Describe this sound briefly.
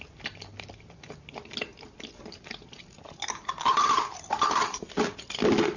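Close-miked eating sounds of bubble milk tea: tapioca pearls being chewed, with soft clicks of a straw and spoon against a glass bowl.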